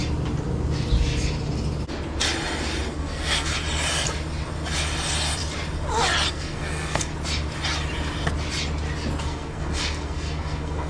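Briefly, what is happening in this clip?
Milking system running in a dairy barn: a steady low hum with a regular rhythmic hiss from the pulsators.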